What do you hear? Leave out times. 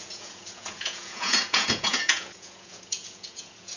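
Clinks and knocks of a glass bottle and its metal screw lid being handled on a stone worktop, with the lid and straw taken off ready for the milk.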